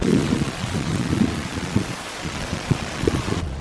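Wind through the forest: a steady hiss of rustling leaves over a low, gusty rumble of wind on the microphone, cutting in shortly after the start and out shortly before the end.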